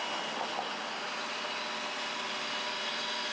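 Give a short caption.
A John Deere tractor pulling a wide disc harrow through tilled soil: a steady engine drone mixed with the hiss and rattle of the disc gangs and harrow tines in the dirt.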